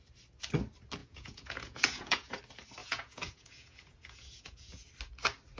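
A photocard being handled and slid into a clear plastic binder sleeve: faint, irregular rustles and light clicks of card against plastic pocket pages.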